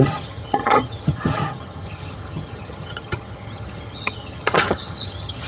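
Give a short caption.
Small birds chirping throughout, while a wooden beam and flat stones are shifted and knocked together as the beam is set on a stone stack.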